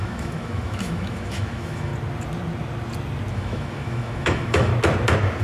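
Hammer striking a tubular fitting tool to drive the shaft assembly down to seat in an Atlas Copco MD dryer gearbox housing. A quick run of sharp knocks, about four a second, starts near the end.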